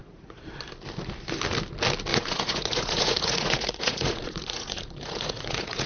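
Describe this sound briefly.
A Lay's potato chip bag being crinkled and pulled open by hand.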